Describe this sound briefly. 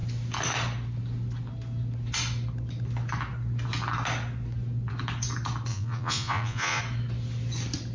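Casino chips clicking against one another as a hand picks them up, stacks them and sets them down on a craps table layout: scattered, irregular sharp clicks.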